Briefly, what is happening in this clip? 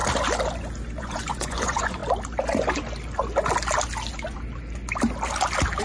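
Water sloshing and splashing in a shallow inflatable kiddie pool as a small dog wades and paws at a ball under the water. Irregular sharp splashes and short gurgles come throughout.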